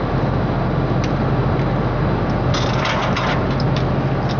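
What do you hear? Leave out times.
Outdoor condensing unit of a Midea 24,000 BTU DC inverter mini-split running with a steady hum while its refrigerant pressures are read on a gauge manifold.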